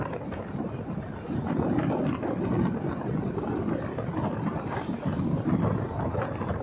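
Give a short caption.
Wind rushing and buffeting over the microphone of a moving motorcycle, with low rumble from the ride underneath.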